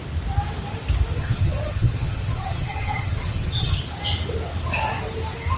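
Steady high-pitched drone of insects in a chorus, with a few faint short chirps scattered over it and a soft low bump about two seconds in.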